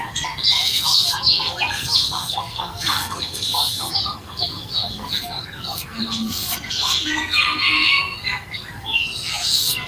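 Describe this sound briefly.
Small birds chirping repeatedly: quick, high, slightly falling chirps that come in runs.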